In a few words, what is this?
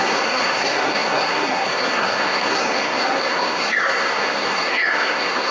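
insect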